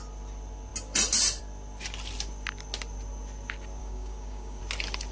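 A metal spoon clinking and scraping against a large aluminium cooking pot of simmering milk: one longer scrape about half a second in, then a few light taps, over a steady low hum.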